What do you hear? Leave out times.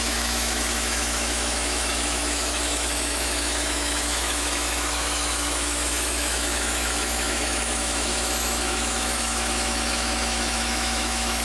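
Drywall texture hopper gun spraying acoustic popcorn ceiling texture: a steady rush of compressed air blowing the mix out of the nozzle, over the steady hum of an air compressor running.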